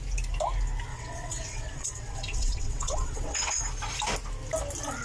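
Raw egg white dripping from the hands while an egg is separated by hand: soft wet drips and a few small clicks, the sharpest about two seconds in and between three and a half and four and a half seconds in.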